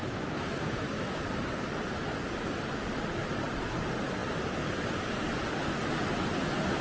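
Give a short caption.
Shallow mountain river rushing over stones.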